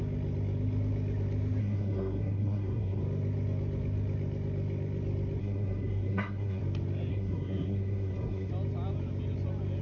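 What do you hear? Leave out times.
Two cars idling at a drag-race start line, their engines running steadily for most of the time.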